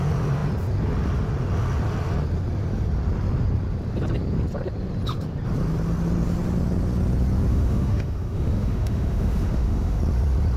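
Truck engine running steadily under way with road noise, heard from inside the cab.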